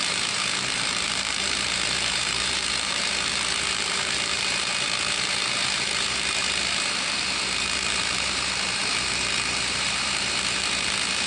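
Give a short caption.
Steady machine noise on a construction site: a high whine that sags slowly in pitch over a running engine's hum.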